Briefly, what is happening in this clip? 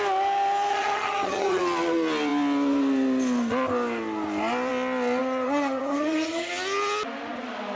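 Kartcross buggies driven hard through bends, one after another, their engines revving up and down as they brake, shift and accelerate. The sound breaks off abruptly a few times as one car gives way to the next.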